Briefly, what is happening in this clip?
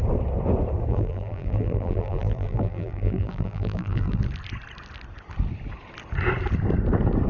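Wind buffeting an action camera's microphone while a windfoil board rides at speed, with water rushing.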